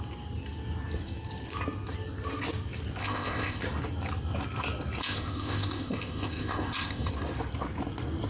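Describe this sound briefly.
Close-miked eating sounds: a person chewing and biting roast chicken and raw green chillies, with scattered sharp crunchy bites.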